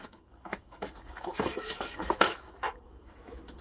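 A Targus Grid Essentials fabric laptop carrying case being handled and turned around on a desk: rustling and scraping of the padded fabric with scattered small clicks, busiest in the middle.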